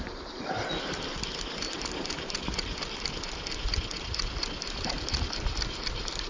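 Wind rumbling on the microphone, with a fast, irregular crackle of rustling throughout.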